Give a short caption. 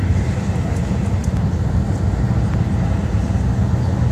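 Steady low rumble of a regional passenger train running, heard from inside the carriage, with a couple of brief clicks.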